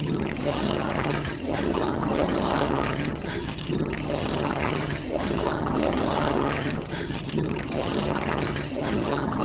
Sound effects > Human sounds and actions
burpfart biomachine 1 - premix 2
diarrhea, bubble-up, cut-the-cheese, burp, eruct, expel, hiccup, regurgitate, air-biscuit, break-wind, gurgle, flatulate, let-one-slip, death-metal, toot, cesspit, pass-gas, one, discharge, exhale, vomit, poot, fart, rip, belch, rift